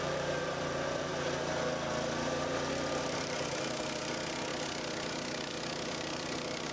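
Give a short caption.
A 1997 Vermeer SC252 stump grinder's 20 HP Honda V-twin gas engine runs steadily while its Greenwheel cutter wheel grinds a stump into chips.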